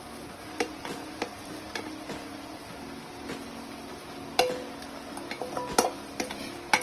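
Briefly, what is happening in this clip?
A wooden spatula scrapes and knocks against a stainless-steel bowl as frozen callaloo is pushed out of it into a hot pot, over a faint sizzle.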